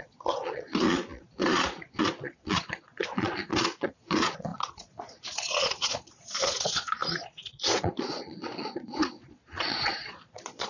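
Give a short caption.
Close-miked eating sounds: a person biting and chewing food, with a dense, irregular run of wet smacks and crunches.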